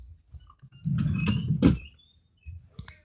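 Rummaging through things while searching: small clicks, squeaks and rustles of objects being moved, with a louder shuffle and knock about one and a half seconds in.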